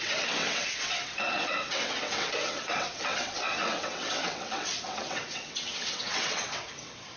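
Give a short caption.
Potato cheese balls deep-frying, the oil sizzling and bubbling steadily.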